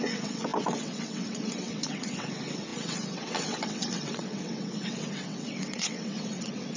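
Malunggay (moringa) sprigs being handled and their leaves stripped from the stems by hand: light rustling with scattered small snaps and clicks, over a faint steady low hum.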